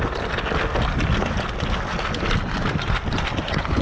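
Footsteps of players running on dirt, with gear rattling: a dense, irregular run of thuds and clicks.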